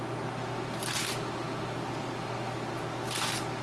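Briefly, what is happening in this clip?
Short knocks and clatter of cut greens being handled on a cutting board and dropped into a plastic colander.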